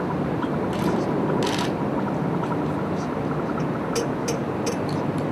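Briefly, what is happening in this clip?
Steady rushing room noise, like a lab extraction fan.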